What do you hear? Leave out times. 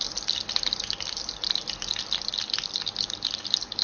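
Ghee heating in a nonstick kadai, sizzling with a dense fizzing crackle as it comes up to frying temperature; the crackle thins out gradually.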